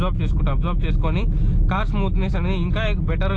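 A man talking over the steady low rumble of a Renault Scala diesel sedan being driven, heard from inside the cabin.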